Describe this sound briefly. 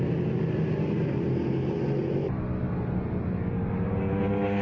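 Racing superbike engines at high revs, the pitch rising as a bike accelerates.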